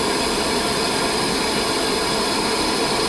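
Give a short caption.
Hand-held gas torch burning with a steady hissing rush, heating a fluxed steel bushing and ring joint for silver soldering.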